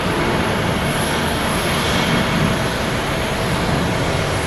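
Twin jet engines of a Boeing 767-300ER at takeoff thrust during the takeoff roll: a steady, even rush of jet noise with a faint constant whine.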